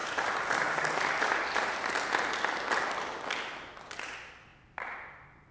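Audience applauding, then dying away over the last couple of seconds, with a brief swell about four and a half seconds in.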